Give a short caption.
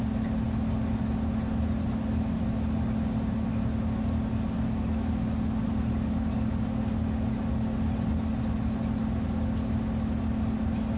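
Steady low mechanical hum with a strong constant tone, and a few faint light ticks.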